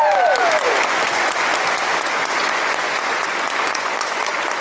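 Audience applauding steadily, with a couple of long whoops that rise, hold and fall in pitch during the first second.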